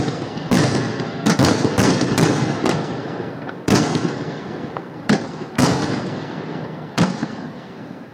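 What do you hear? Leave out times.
Aerial fireworks shells bursting.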